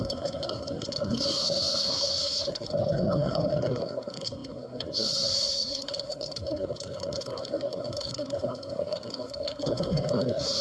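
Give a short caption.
Scuba diver breathing through a regulator underwater: a short hiss from the demand valve on each inhalation.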